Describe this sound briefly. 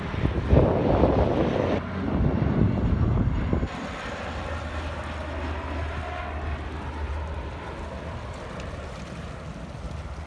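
Dash 8-400 turboprop airliner passing low on its landing approach, a steady drone of its engines and propellers.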